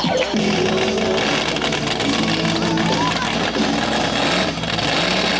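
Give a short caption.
Engine of a mud-bogging off-road vehicle revving hard in a mud pit.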